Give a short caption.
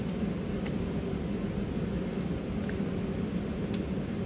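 Steady hum of room ventilation, with a few faint clicks and rustles of tape and paper being handled at the tape dispenser.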